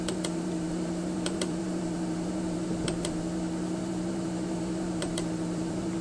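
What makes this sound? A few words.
computer mouse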